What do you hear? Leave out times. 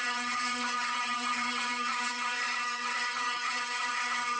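Several fire alarm horns, Wheelock 7002s among them, sound together in one continuous, loud, harsh buzzing tone: the system is in alarm from an activated smoke detector.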